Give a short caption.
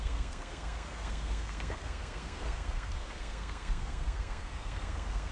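Wind buffeting the microphone in uneven gusts over water lapping, with scattered faint ticks.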